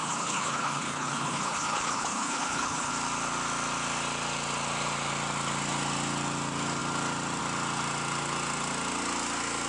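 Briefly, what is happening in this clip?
Gas-engine pressure washer running steadily, its engine note wavering slightly, with a steady hiss over it.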